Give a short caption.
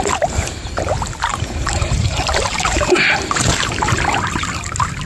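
Water splashing and dripping as a fishing net is pulled up out of a river.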